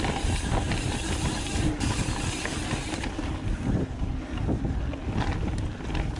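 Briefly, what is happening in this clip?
Wind rushing over a chest-mounted camera's microphone as a mountain bike rolls fast along a dirt trail, with tyre noise on the dirt and frequent clicks and knocks from the bike and the camera mount.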